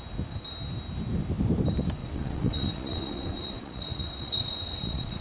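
Wind chimes ringing, with short high notes at a few pitches sounding over and over, over a loud, uneven low rumble.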